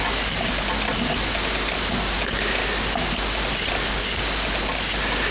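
A knife scraping cane off the tip of an unfinished double reed for a shawm: faint scratching strokes with a few small ticks, as thick cane is taken off a reed still far too stiff to sound.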